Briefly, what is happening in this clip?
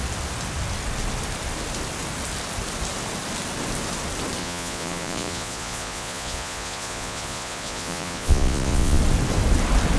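Steady rain with rolling thunder.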